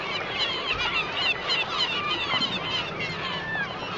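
Many birds calling at once, a dense overlapping chatter of short chirps over a steady background hiss.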